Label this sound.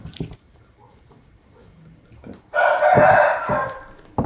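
rooster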